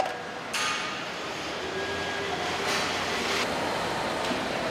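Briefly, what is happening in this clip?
Truck assembly-hall noise: a steady mechanical din.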